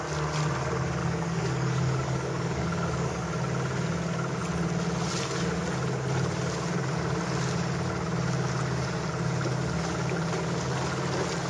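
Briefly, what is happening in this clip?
Boat engine running steadily with a low hum, under a wash of water and wind noise with a few brief hissing swishes.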